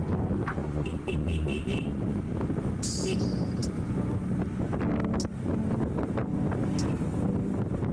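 Motorcycle engine running while riding, mixed with wind buffeting the camera microphone, loud and steady throughout.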